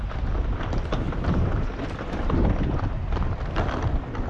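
Strong wind buffeting the microphone, a gusting low rumble that rises and falls.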